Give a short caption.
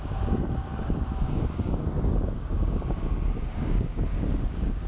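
Loud wind buffeting on the microphone of a camera mounted outside a moving pickup truck, mostly a low rumble with uneven gusts and knocks.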